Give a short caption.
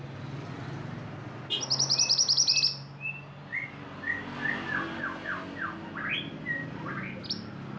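Male minivet (mantenan) singing.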